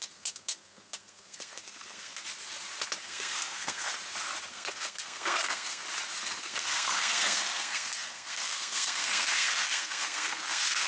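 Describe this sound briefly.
Small wood fire crackling and popping.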